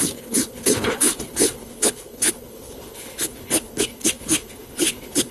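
Felt-tip marker scratching on a paper drawing pad in short, quick strokes, about three a second, with a brief pause about halfway through.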